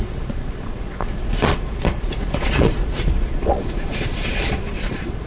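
A cardboard LP jacket and paper inner sleeve being handled: a few sharp knocks, the loudest about one and a half seconds in, then paper rustling as the vinyl record is slid out of the sleeve.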